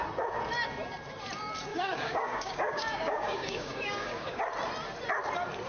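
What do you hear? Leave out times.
A dog yipping and barking over and over, amid the chatter of a crowd.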